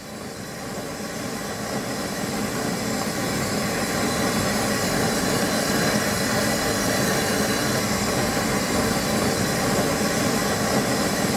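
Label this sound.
gas flame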